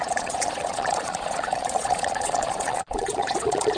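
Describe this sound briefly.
Steady bubbling and splashing of aquarium water churned by an Aquael internal filter's outflow and air bubbles.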